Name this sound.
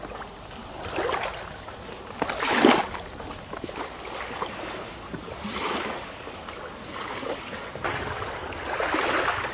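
water lapping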